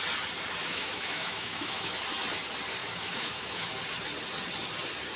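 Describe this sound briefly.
Prawn fry with onion and capsicum sizzling with a steady hiss in a non-stick kadai while a spatula stirs it, the masala cooking down and thickening.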